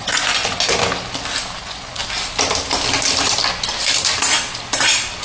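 A metal spoon stirring and scraping in a pan of frying ghee-roast masala, with irregular clinks and scrapes against the pan.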